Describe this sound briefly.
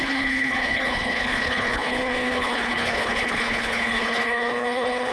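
Motorcycle engine heard from a camera mounted on the bike while riding through curves, its pitch rising and falling with the throttle and dropping or jumping suddenly a few times at gear changes. A steady high whine runs over it.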